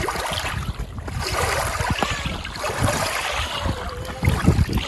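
Small waves lapping and washing over a shingle shore of pebbles and bleached coral-like maerl fragments, an irregular wash of water over stones.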